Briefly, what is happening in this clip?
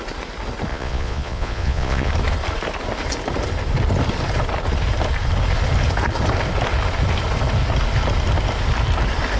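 Mountain bike rolling over a loose, stony dirt track: tyres crunching over gravel and flat stones, with many small rattles and knocks from the bike.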